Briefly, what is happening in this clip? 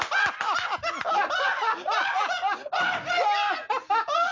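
Prolonged, hearty laughter, with more than one voice overlapping.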